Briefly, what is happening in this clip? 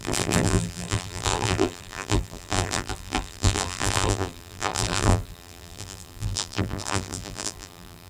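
Footsteps and the knocks of cabin doors and fittings being handled in a small boat cabin: irregular clicks and thumps.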